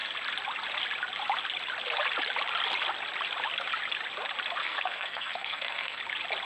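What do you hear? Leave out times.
Small stream trickling and babbling steadily, with a faint steady high whine underneath.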